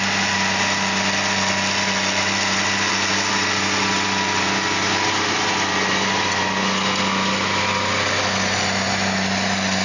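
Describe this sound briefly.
Case IH Magnum tractors' diesel engines working steadily under load while pulling tillage implements through the soil.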